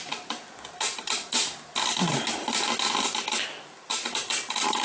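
Chainsaw chain being pulled by hand along its bar, the links clicking in rapid, uneven runs with a short pause about four seconds in; the chain is stiff and catching on something.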